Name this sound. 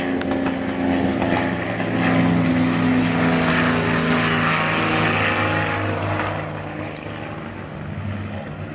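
propeller airplane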